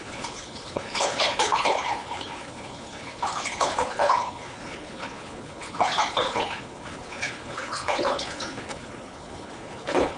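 Hemp milk glugging out of a carton into a measuring jug, in a series of short gurgling pours about two seconds apart.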